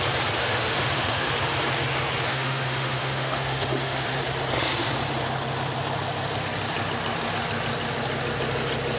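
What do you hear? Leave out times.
Lamborghini Gallardo LP560-4's V10 with a Larini exhaust idling with a steady low burble.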